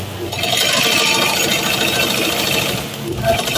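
All-metal household zigzag sewing machine running steadily, stitching through fabric.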